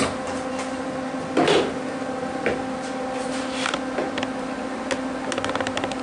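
Light clicks and knocks of a small welded steel-rod figure and tools being handled and set down on a wooden workbench, the loudest knock about one and a half seconds in and a quick run of small clicks near the end as the figure is placed. A steady hum runs underneath.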